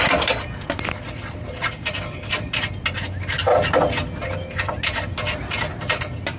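Ratchet wrench clicking in a run of quick, uneven strokes as it works a catalytic converter bolt loose.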